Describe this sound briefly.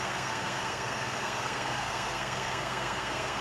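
Bucket truck's engine running steadily at idle.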